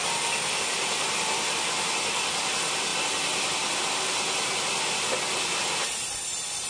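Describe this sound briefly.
Band sawmill blade cutting lengthwise through a teak log, a steady loud hissing saw noise over the running machine.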